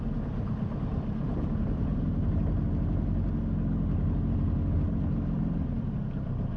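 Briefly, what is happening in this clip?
Small boat's outboard motor running steadily as the boat moves along, a low even engine hum.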